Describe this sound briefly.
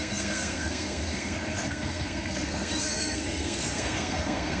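Freight cars of a heavy mixed freight train rolling past, a loud steady rumble and clatter of wheels on the rails.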